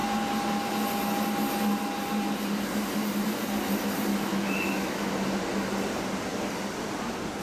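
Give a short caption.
Hanshin 1000 series electric train standing at a station platform with a steady hum from its onboard equipment.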